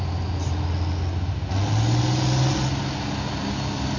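Turbocharged engine of an International Farmall 560 tractor running steadily, then revving up sharply about two seconds in and holding at a higher, louder pitch as it opens up against the pulling sled.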